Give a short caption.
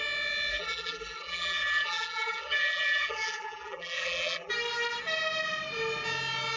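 German two-tone emergency-vehicle sirens (Martinshorn), several at once, each stepping back and forth between a high and a low pitch and drifting out of step with one another.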